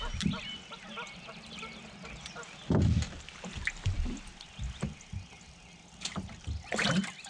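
Knocks and footfalls on a boat's deck as an angler shifts about and casts, with one heavy thump about two and a half seconds in and a cluster of knocks near the end. Geese honk faintly in the distance.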